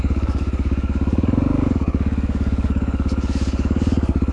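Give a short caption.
1997 Honda XR650L's single-cylinder four-stroke engine running steadily as the dirt bike is ridden.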